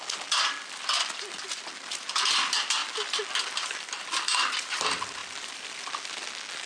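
Repeated metal clinks and rattles from a galvanized steel farm gate and its chain latch being handled, over steady rain.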